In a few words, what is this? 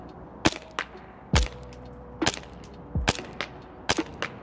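airsoft pistol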